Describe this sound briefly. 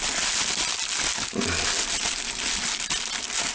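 Bubble wrap crinkling and crackling unevenly throughout as it is handled and worked open by hand.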